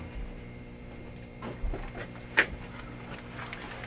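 Footsteps and a few knocks from a cardboard honor box of candy being carried and handled, over a low steady hum. The sharpest knock comes about two and a half seconds in.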